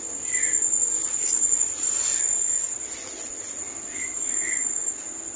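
Cricket trilling steadily on one high pitch, faint. A few short, faint high chirps come and go, with a soft rustle between about a half and two and a half seconds in.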